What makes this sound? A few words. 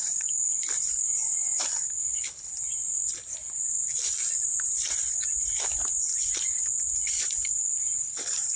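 insects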